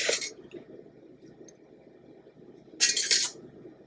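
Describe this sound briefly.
Metal spatula scraping strawberry frosting out of a stainless steel mixing bowl.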